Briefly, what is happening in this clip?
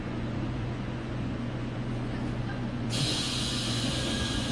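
Subway train car standing at a station platform.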